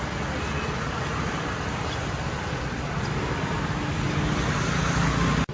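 Road traffic noise: a steady low rumble of passing vehicles, swelling a little toward the end and cutting off abruptly just before the end.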